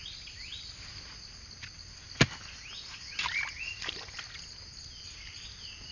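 Steady high-pitched insect chorus, with a single sharp snap about two seconds in and a few short falling chirps.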